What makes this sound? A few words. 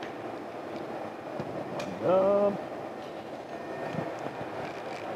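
background noise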